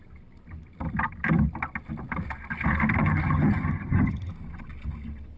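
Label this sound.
kayak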